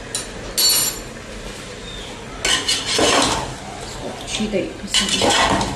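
A metal spoon and spatula clink lightly against an aluminium pressure cooker twice, then the spatula scrapes and stirs mutton pieces and ground spices in the pot in two spells.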